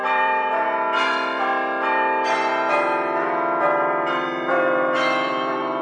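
A peal of bells: a new bell tone is struck about twice a second, and each one keeps ringing under the next.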